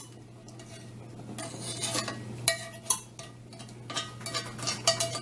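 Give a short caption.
A metal spoon scraping and clinking against a skillet as thick meat sauce is scraped out into a pot of spaghetti: a string of irregular sharp clinks and scrapes. A steady low hum sits underneath.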